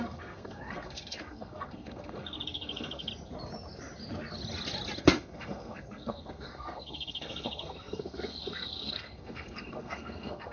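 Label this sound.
duck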